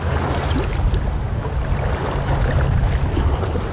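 Small wind-driven waves washing against a rocky lakeshore, with wind rumbling on the microphone; a steady wash of noise.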